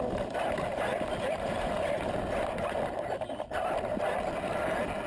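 Onboard sound of a Traxxas E-Revo brushless RC truck driving fast over grass: steady motor and drivetrain noise mixed with wind and rattling knocks from the bumps. The sound briefly drops about three seconds in.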